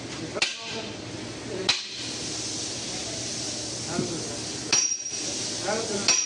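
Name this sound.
hammer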